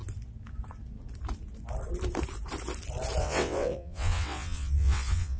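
Plastic packaging crinkling and rustling as it is handled, with irregular crackles, busier and louder in the second half.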